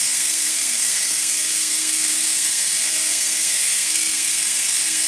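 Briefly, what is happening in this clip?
Hightex S700 hot air welding machine blowing a steady hiss of hot air from its welding nozzle, with a faint low hum that comes and goes in short, regular pulses.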